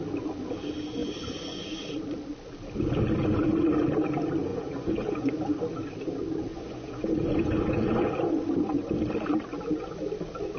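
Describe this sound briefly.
Scuba diver breathing through a regulator underwater: a short hissing inhalation.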